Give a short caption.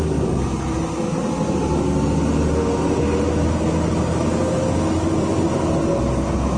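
Inside a LiAZ 5292.67 city bus under way: its YaMZ-53624 natural-gas engine and driveline running with steady road and tyre noise.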